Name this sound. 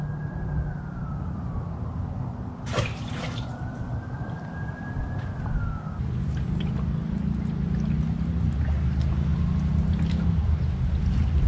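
fishing reel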